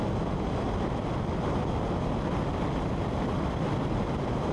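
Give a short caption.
Honda CR-X driven hard at speed, heard as a steady rush of wind and road noise on the car-mounted camera's microphone, with no clear engine note or gear changes standing out.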